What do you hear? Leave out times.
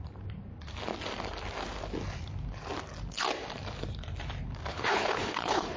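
Plastic parcel bag crinkling as it is turned and handled.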